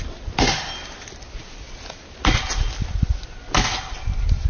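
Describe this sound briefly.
Axe chopping into the trunk of a large pine tree.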